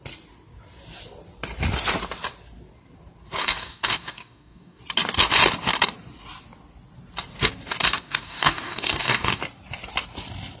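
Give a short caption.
Plastic DVD cases being picked up and handled, clicking and rustling in short bursts with quiet gaps between, along with the camera being handled close by.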